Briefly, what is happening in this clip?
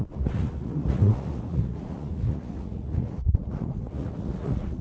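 Fingers scratching and rubbing fast and hard over a furry windscreen fitted on a condenser microphone, giving a dense, rumbling scratch right on the mic.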